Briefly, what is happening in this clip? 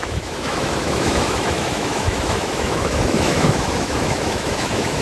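Surf breaking and washing over a rocky shoreline, a steady rush of water.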